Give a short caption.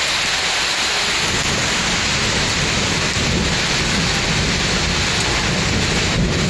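Steady rain falling.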